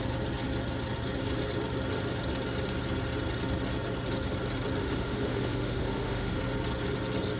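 Floor drill press running steadily, its hole saw cutting into a steel plate clamped in the vise.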